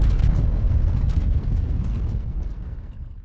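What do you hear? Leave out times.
Deep rumbling noise picked up on a camera microphone.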